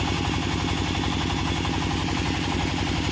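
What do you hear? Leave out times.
Small single-cylinder diesel engine running steadily at a constant speed, driving a portable band sawmill.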